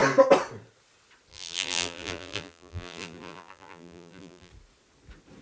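Paper textbook pages being turned by hand: a loud rustle of paper about one and a half seconds in, then softer rustling and small clicks as the pages settle. Just before, a short vocal sound, like a cough or a throat-clear, is the loudest moment.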